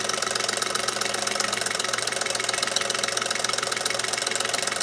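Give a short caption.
Singer 221 Featherweight sewing machine running with a Singer pinking attachment fitted, the attachment's blade chopping a zigzag edge into denim.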